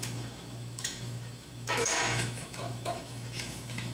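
Light handling clicks from a small screwdriver working on the plastic canopy of an RC helicopter, with one louder brief clatter about two seconds in.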